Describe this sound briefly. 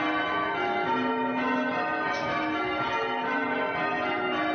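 A ring of six church bells being rung full circle by hand on ropes, each bell striking in turn in a steady, unbroken succession of overlapping, ringing tones.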